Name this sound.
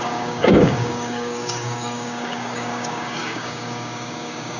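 car door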